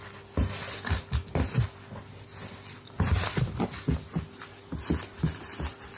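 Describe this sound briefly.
Irregular soft thumps and scuffling of a nine-week-old Cavalier King Charles spaniel puppy tumbling and playing among plush toys on a rug.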